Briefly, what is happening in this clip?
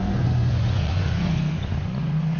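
Road vehicle engines passing on a mountain road, their pitch climbing and dropping with changing revs.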